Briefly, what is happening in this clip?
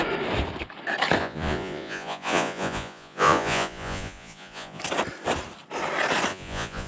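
A hiker's footsteps on a steep mountain trail.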